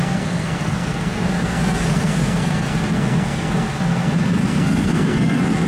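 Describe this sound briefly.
Road noise inside a moving car's cabin at highway speed.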